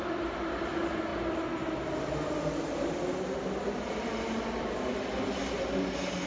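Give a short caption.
Moscow Metro train traction motors whining.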